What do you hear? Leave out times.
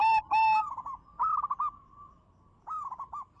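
Zebra doves (perkutut) cooing.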